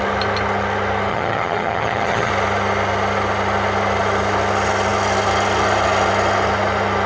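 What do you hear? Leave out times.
Wood lathe running steadily with a low motor hum while a hand chisel cuts at the spinning wooden chess piece, the cutting noise swelling and easing. A few short sharp clicks stand out over the hum.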